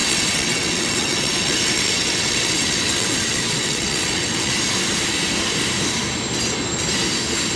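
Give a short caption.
Freight cars rolling past with steady wheel and rail noise and a thin, high wheel squeal.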